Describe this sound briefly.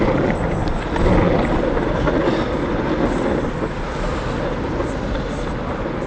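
Longboard wheels rolling over asphalt: a steady, coarse rumble.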